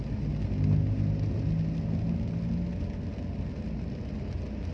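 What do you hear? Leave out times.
Car driving on a wet road in the rain, heard from inside the cabin: a steady low engine and road rumble with the hiss of tyres and rain.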